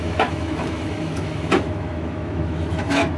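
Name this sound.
appliance hum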